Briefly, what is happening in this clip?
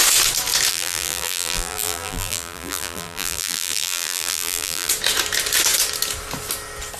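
Trading-card pack wrappers crinkling and tearing open.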